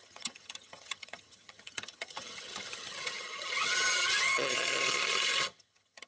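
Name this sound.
drill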